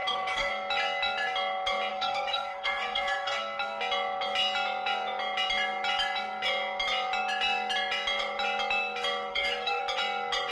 Laxman Jhula, Rishikesh, Uttarakhand, Inde - Rishikesh - Trayambakeshwar, Om Shiv Pooja bhandar
Rishikesh
Trayambakeshwar, Om Shiv Pooja bhandar
Ambiance